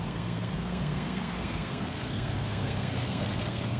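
Street traffic on a wet road: a steady hiss of tyres and traffic with a low engine hum underneath.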